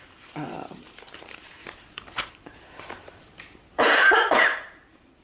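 A woman coughing into her elbow, a short fit of about three coughs about three and a half seconds in: the cough of someone sick this week. Before it, faint rustling from handling the cardboard-backed kit packaging.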